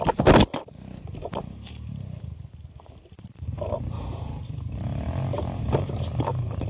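A few loud knocks and clatter as the motorcycle goes down in the brush, then its engine running at a steady low rumble, getting stronger about three and a half seconds in.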